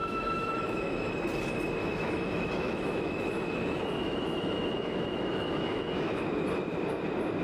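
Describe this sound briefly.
Kawasaki-built R160 subway train pulling out of the station and gathering speed: a loud, steady rumble of wheels on rail, with high electric propulsion tones above it that shift pitch in steps as it accelerates.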